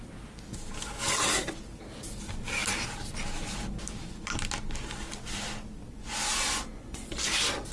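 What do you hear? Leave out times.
LEGO plastic plates being handled and fitted together.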